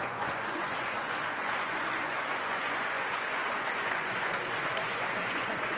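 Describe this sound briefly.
Theatre audience applauding, a steady, even clatter of clapping that holds at one level throughout.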